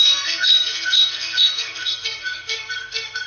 Sound effects > Other mechanisms, engines, machines
Metal spring screech
A spring on a heavy-duty storage trolley dying away. Recorded on an iPhone 12 Pro.